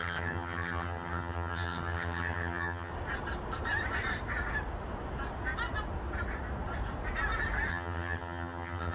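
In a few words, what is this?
geese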